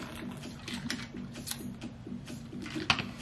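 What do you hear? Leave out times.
A person gulping down a drink from a shaker bottle in long swallows, with small irregular clicks throughout.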